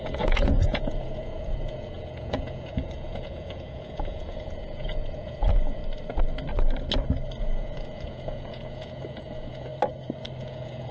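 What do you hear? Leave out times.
Underwater sound picked up by a diver's camera in its housing.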